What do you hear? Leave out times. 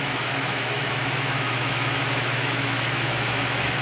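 Mallory Delfos TS electric fan running with a steady rush of air over a low motor hum, oscillating on its newly replaced oscillation gearbox.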